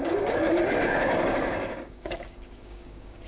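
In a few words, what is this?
sewing machine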